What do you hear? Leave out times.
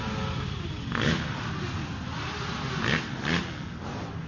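A pack of motorcycles riding slowly together, engines running with revs rising and falling, heard from the saddle of one bike in the group.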